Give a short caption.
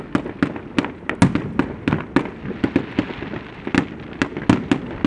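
Fireworks display.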